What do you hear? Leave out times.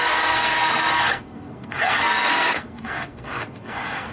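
Cordless drill-driver spinning a hex bit to drive a screw into a plastic roll-cage part.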